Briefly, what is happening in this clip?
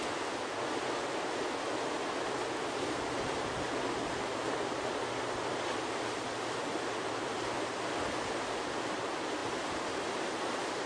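Whitewater rushing steadily through a river play hole, the breaking standing wave of fast current.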